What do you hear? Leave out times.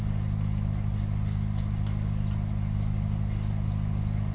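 Scania S500 truck's diesel engine idling steadily, a low even hum.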